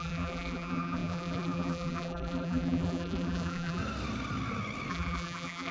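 Several cars driving hard and sliding, engines revving with tyres squealing. The squeal wavers in pitch over a steady, loud engine noise.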